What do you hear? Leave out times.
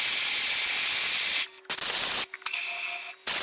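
A milling machine's end mill cutting aluminium.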